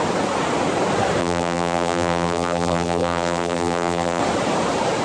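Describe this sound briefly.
FlowRider surf machine's pumped sheet of water rushing steadily up the ride surface.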